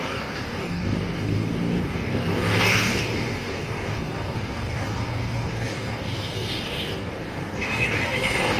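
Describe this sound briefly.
Toyota Wigo hatchback on the move, heard from inside the cabin: engine and road noise, with the engine note holding steady and shifting in steps, and a few sharp knocks or thumps.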